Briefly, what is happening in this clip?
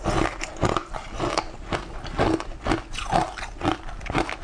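A person chewing a mouthful of crunchy, crumbly food close to a clip-on microphone.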